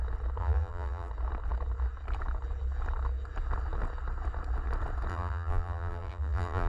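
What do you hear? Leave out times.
Mountain bike riding fast down a dirt singletrack: wind buffets the microphone in a steady low rumble over tyre noise on dirt, with frequent short clatters and knocks as the bike rattles over the rough trail.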